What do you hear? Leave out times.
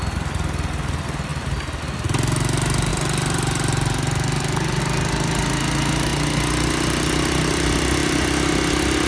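Honda Dream motorcycle's single-cylinder four-stroke engine running steadily while riding under way.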